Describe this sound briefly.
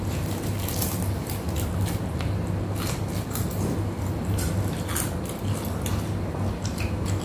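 Close-up eating sounds: crunching and chewing of crispy deep-fried tilapia, with small clicks and crackles from fingers pulling the fried fish apart, over a steady low hum.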